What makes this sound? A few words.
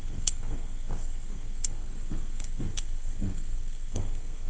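toy train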